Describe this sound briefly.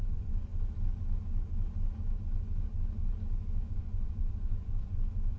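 Ship's machinery running.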